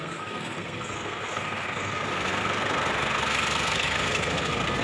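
A truck's engine running close by, growing louder over the last few seconds.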